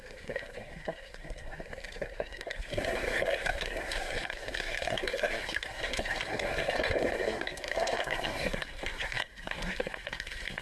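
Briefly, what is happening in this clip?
Muffled gurgling and sloshing of water around a camera's waterproof housing underwater, with small crackles throughout.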